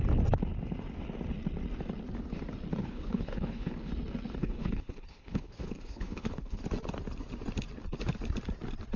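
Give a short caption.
Mountain bike ridden over rough, rocky trail, the bike rattling and knocking over the bumps.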